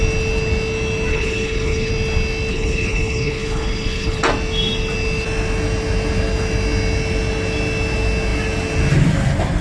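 Motor of a scissor car lift running steadily as it raises the car, a humming whine of fixed pitch, with one sharp click about halfway through; it stops about nine seconds in.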